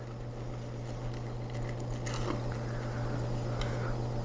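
Rustling and light shuffling of a fabric laptop bag and the cables inside it as hands rummage through it, over a steady low electrical hum.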